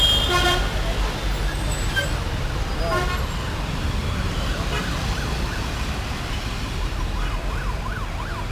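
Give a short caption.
Street traffic and motorcycle engines making a dense, steady low rumble, with people's voices scattered through it and a few short horn toots.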